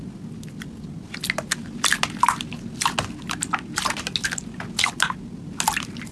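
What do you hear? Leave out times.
Hands squeezing and kneading slime.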